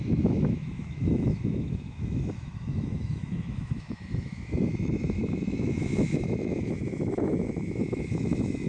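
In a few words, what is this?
model airplane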